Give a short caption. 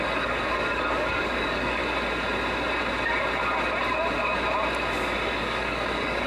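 A Galaxy DX2547 CB base station receiver plays steady hiss and static through its speaker as it is tuned across the channels in sideband mode.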